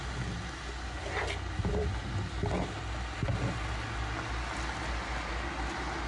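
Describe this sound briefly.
Sliced onions frying in oil, a steady sizzle, as handfuls of shredded cabbage are dropped into the pot, with scattered short rustles and knocks as the leaves land.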